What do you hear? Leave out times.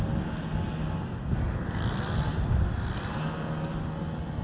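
Low wind rumble on the microphone.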